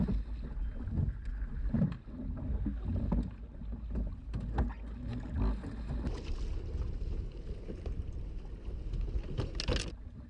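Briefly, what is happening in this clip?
Motorboat running through rough water, with heavy wind rumble on the microphone and water rushing past.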